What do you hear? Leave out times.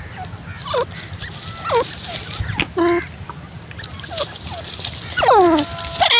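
Grey francolin calling: a run of short, soft notes, each sliding downward.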